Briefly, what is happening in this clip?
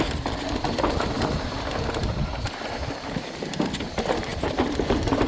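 Giant Reign SX 29 full-suspension mountain bike riding over a dirt and rock trail: tyres rolling and crunching on dirt and rock, frequent rattles and knocks from the bike over bumps, and wind buffeting the camera's microphone.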